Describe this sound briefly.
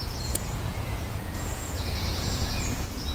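Woodland birdsong: several small birds chirping and singing faintly.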